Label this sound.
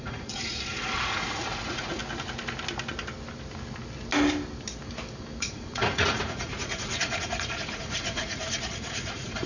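frying egg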